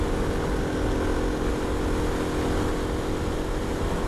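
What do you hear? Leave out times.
Motorcycle engine running steadily at road speed, picked up by a helmet-mounted lavalier mic under heavy low wind rumble.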